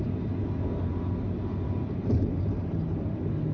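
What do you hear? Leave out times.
Car engine and tyre rumble heard from inside the cabin of a moving car.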